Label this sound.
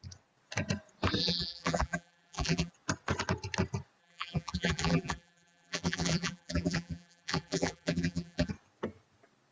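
computer keyboard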